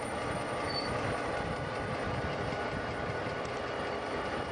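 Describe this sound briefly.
EMD-engined diesel locomotive passing close with a train of hopper wagons: the diesel engine drones steadily over the rumble and clicks of wheels on rail.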